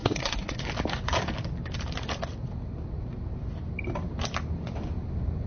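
Wax paper wrapper of a baseball card pack crinkling and tearing as it is opened. The crackles come thick over the first couple of seconds, then a few more about four and a half seconds in.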